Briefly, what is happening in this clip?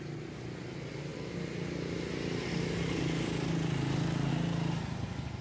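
Motor vehicles passing on the road, three of them in turn, each growing louder and fading, over a steady low engine hum.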